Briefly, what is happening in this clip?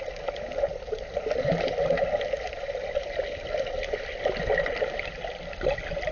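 Muffled underwater sound heard through a camera's waterproof case: a steady wash of moving water and gurgling, with scattered small clicks and pops.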